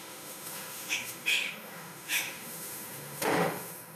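Newborn puppies squeaking: three short, high-pitched squeals about half a second to a second apart, then one loud, sharp sound near the end, louder than the squeals.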